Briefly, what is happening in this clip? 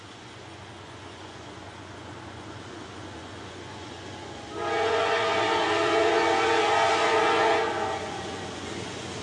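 Norfolk Southern GE AC44C6M diesel locomotive approaching, with a low rumble building steadily.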